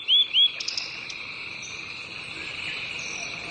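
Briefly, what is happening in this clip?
Birds chirping over a steady insect drone.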